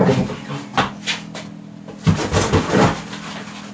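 Rustling and a few brief bumps of a person moving about quickly in a small room, over a faint steady hum.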